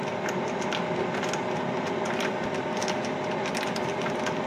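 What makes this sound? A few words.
ice clinking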